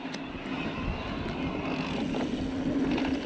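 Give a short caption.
Trek Rail electric mountain bike ridden along a hard-pack dirt trail.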